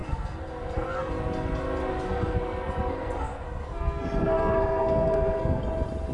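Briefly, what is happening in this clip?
Locomotive air horn sounding two long blasts, a chord of several notes at once.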